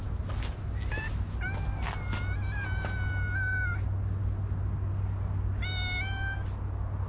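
Black-and-white stray cat meowing: a brief call, then a long drawn-out meow of about two seconds, then a shorter meow about five and a half seconds in.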